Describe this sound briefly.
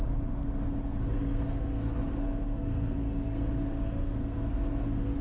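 Bobcat E42 mini excavator's diesel engine running steadily at working speed as the bucket works the dirt, heard from inside the cab with a constant hum.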